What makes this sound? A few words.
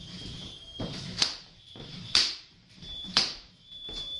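belt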